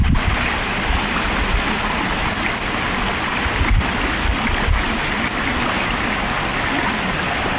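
Shallow stream running over and between rocks, a steady trickling rush of water. A few brief low thumps on the microphone come near the start and about three and a half and four and a half seconds in.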